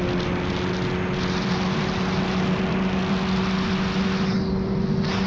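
Outboard motor of a small Boston Whaler skiff running at a steady cruising speed, with an even drone, under a loud rush of wind and water.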